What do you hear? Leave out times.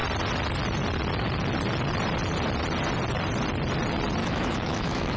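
Loud, steady engine drone with wind rushing over the microphone, heavy in the low end.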